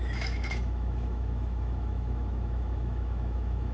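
A few light metallic clinks about half a second in, from metal tools being handled at the jack, then a steady low hum.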